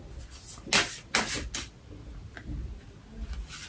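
Tarot cards being handled: a cluster of short papery swishes and snaps about a second in, then a few fainter rustles.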